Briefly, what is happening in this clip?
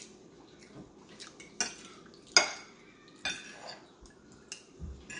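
Metal fork clinking and scraping against a ceramic plate of rice and potato chips.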